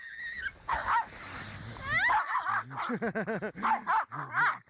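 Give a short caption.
Pug barking and yipping excitedly in quick repeated bursts.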